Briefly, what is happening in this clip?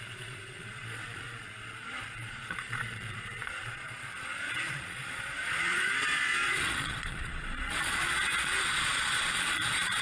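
2002 Yamaha SX Viper 700 snowmobile's three-cylinder two-stroke engine running at a steady low speed.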